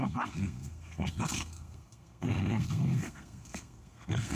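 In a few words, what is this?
puppy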